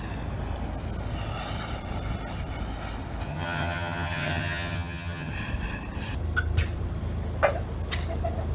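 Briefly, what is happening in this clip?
Handheld butane blowtorch running steadily as it sears fish skin, over the low drone of an idling boat engine.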